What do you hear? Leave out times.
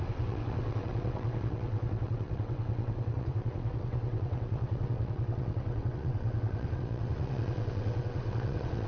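A motor vehicle's engine running steadily while riding along, with a constant low rumble and road noise.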